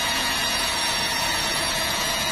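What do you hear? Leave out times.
Band sawmill running and ripping through a large red meranti log: a steady sound of the blade cutting, with a constant whine over it.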